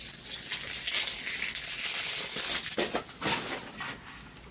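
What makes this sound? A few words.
plastic packaging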